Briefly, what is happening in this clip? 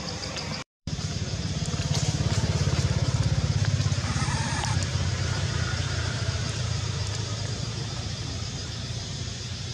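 A steady low rumble, broken by three brief silent gaps.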